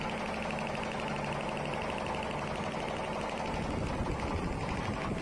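Reciprocating air compressor running under its electric motor: a loud, steady mechanical run with a fast, even pulsing from the pump.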